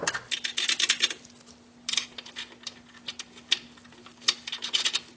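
Steel nuts and washers clicking and clinking as a gloved hand spins flange nuts by hand onto the studs of a caster/camber plate, snugging them loosely. Quick runs of clicks at first, then scattered single clicks.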